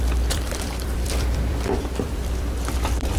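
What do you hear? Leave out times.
Close-up chewing and biting of bone-in sweet crispy fried chicken (dakgangjeong): quiet crunching with scattered sharp clicks and crinkles.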